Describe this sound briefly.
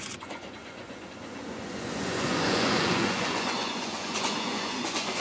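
EH500 electric locomotive hauling a long container freight train past at speed.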